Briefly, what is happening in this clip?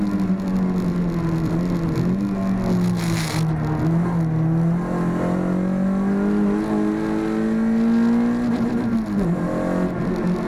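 Renault Clio 172's 2.0-litre four-cylinder engine at high revs on track, heard from inside the cabin.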